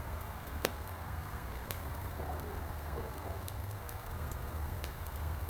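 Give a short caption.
Wood fire burning in a metal fire-pit bowl, crackling faintly with irregular sharp pops and snaps over a low steady rumble.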